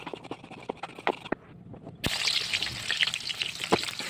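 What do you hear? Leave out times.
A stone pestle grinding chillies and garlic on a flat stone mortar, with rapid scraping taps.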